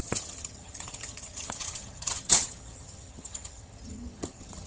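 Silk saree being handled and unfolded: scattered soft clicks and rustles of the cloth, with one sharper rustle about halfway through.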